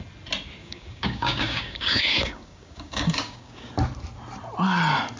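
Several sharp clicks and short rattles from a Hampton Bay ceiling fan's pull-chain switches being pulled as the light kit comes on, with handling rustle between them.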